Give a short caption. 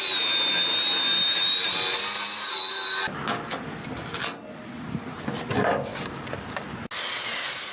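Angle grinder with a wire cup brush scouring rust off an old broadaxe head, a loud steady rasp with a high motor whine that sags and rises as the brush is pressed and eased.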